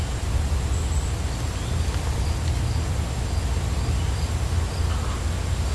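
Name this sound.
insect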